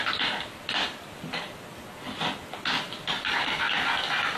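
A utensil stirring a wet batter of eggs, sugar, milk and lard in a glass mixing bowl, with irregular clinks and taps against the glass and soft scraping in between.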